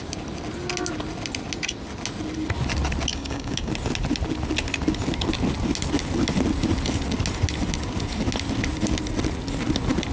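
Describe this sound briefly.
Hand screwdriver turning a slotted screw through a cast-iron bracket into a wooden table.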